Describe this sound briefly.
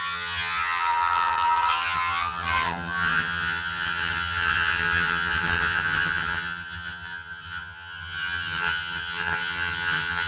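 BMW M6 Gran Coupé's twin-turbo V8 revving up and down while its tyres squeal through drifts.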